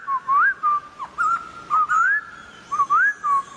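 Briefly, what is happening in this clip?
White-crested laughingthrush singing: loud, clear whistled notes with quick rising and falling sweeps, strung into phrases with short pauses between them.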